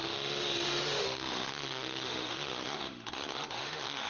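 Dirt bike engine running at high revs, its pitch wavering up and down as the throttle is worked.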